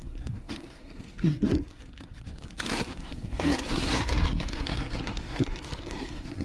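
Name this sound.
plastic bag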